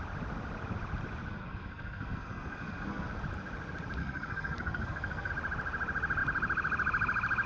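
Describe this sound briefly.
Emergency vehicle siren, first a steady high tone that gets louder.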